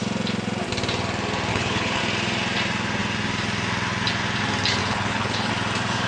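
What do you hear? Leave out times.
Engine idling steadily, with scattered sharp knocks and clanks.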